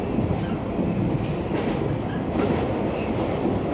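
JR West 103 series electric train running at speed, heard from inside its driver's cab: a steady rumble of wheels on rail, with a few faint clacks about a second apart.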